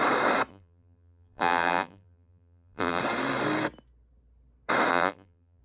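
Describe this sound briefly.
Sony WM-FX675 Walkman radio played through a small speaker while its tuner steps from frequency to frequency.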